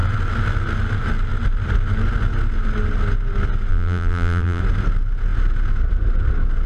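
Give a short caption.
Silver hatchback at speed on a race track, heard from a camera mounted outside the car: a heavy, steady rush of wind and road rumble, with the engine note faintly rising and falling through the gears underneath.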